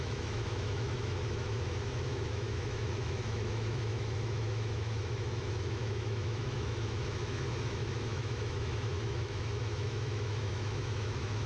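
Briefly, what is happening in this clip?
Air Tractor 402B's Pratt & Whitney PT6A turboprop and propeller running steadily in flight, heard from inside the cockpit as a loud, even, deep drone.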